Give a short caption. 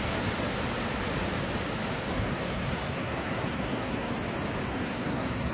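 Steady rush of water from Öxarárfoss waterfall and the rapids of the river below it.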